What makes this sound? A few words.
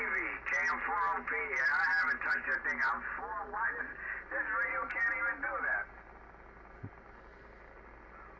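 radio receiver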